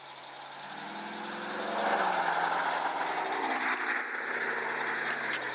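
Exhaust of a 2002 Chrysler 300M Special's 3.5-litre V6, heard from outside the car. It runs at idle, then rises in revs about half a second in and is held loudest for about three seconds. It then eases back toward a lower idle near the end.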